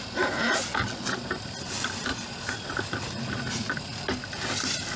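Handling noise of a camera being picked up, carried and set down: scattered knocks and clicks with rustling in between, the sharpest knock a little after four seconds in.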